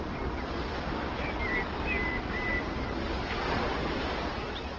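Sea waves washing on the shore, a steady rush of surf, with a few faint high bird calls about two seconds in. The surf eases off toward the end.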